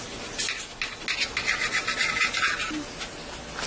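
Carving knife sawing through the crusted, glazed pork roast on a plate: a rasping scrape of quick strokes through the middle, with a few light clicks of knife and fork on the plate.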